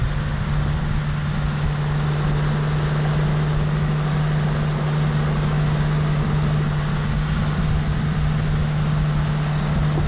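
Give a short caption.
4x4 vehicle's engine running steadily on the move, a constant low drone over rumble.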